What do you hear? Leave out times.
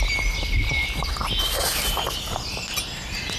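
Pug gnawing and chewing on a tomahawk steak bone: scattered clicks and crunches, with a few louder bursts of snuffling breath. Birds sing in the background.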